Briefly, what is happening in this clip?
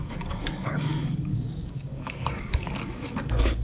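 Close-miked eating sounds of soft chocolate fondant taken from a wooden spoon: wet chewing, lip smacks and sharp mouth clicks.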